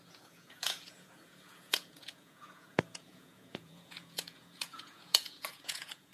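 Light, irregular clicks and rustles of a small cardboard box of silicone sealant being turned over and opened by hand.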